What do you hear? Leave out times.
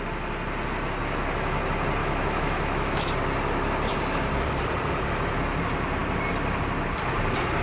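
Caterpillar 3116 diesel engine of a 1996 Stewart & Stevenson M1078 LMTV army truck running steadily under way, heard from inside the cab, with a few brief hisses and clicks.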